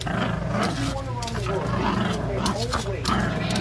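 Small dog play-growling and grunting, with short rises and falls in pitch, as it plays with a toy. Sharp clicks of its claws on the wooden floor come through the growling.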